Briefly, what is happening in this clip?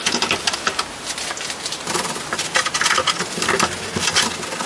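Cloth wiping and scrubbing the plastic housing of a disassembled coffee machine.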